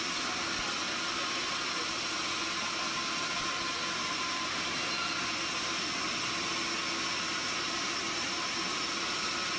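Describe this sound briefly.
Sawmill band saw machinery running steadily, an even mechanical hum and whine that does not change.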